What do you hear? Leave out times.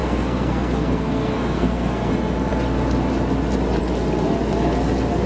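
Diesel engines of Claas Lexion combine harvesters running steadily, a low, even rumble with a hum above it.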